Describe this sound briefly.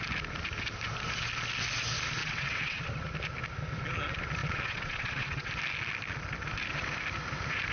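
Cruiser motorcycle riding steadily.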